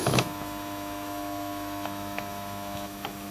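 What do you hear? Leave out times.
TT-scale model Köf shunting locomotive running along the track with freight wagons: faint, irregular clicking of the wheels over rail joints and points, over a low steady hum.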